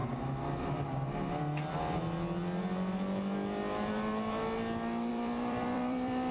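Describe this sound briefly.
Racing car's engine heard from inside the cockpit at race pace: held at steady high revs.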